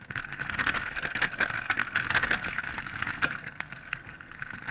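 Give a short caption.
Mountain bike riding over a rough dirt track, heard from a camera fixed to the bike: continuous rattling and knocking of the bike over the bumps.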